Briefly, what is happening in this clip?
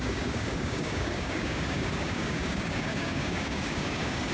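Steady rush of wind buffeting the microphone over the wash of surf, with no distinct events.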